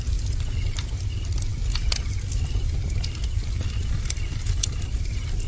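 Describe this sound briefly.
Wood fire crackling, with irregular sharp pops and snaps over a steady low rush of flames.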